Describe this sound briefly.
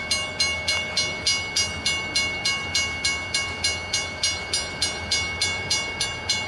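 Railroad grade-crossing warning bell ringing steadily with evenly spaced strikes while the crossing signals flash for an approaching train.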